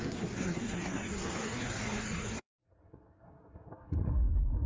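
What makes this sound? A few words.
thunderstorm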